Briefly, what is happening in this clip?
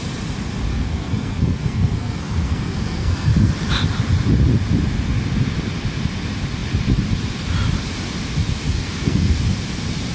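Wind buffeting the microphone in gusts, a heavy low rumble over the steady wash of breaking surf.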